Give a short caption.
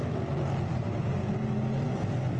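A field of Bomber-class dirt-track race cars running around the oval together: several engines at once, their pitch rising and falling as they accelerate down the straights and lift for the turns.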